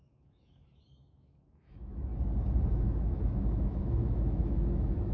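A few faint bird chirps over quiet outdoor air, then, about one and a half seconds in, an abrupt change to steady road and engine noise heard from inside a car cruising on a highway.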